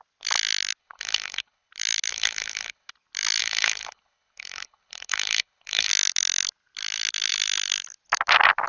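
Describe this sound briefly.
Hand carving chisel cutting into wood in short scraping strokes, each one stopping abruptly.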